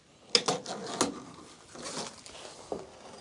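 Handling noises: a few sharp knocks and clicks with some rustling in between, as a coffee mug is reached for and picked up off a wooden window ledge.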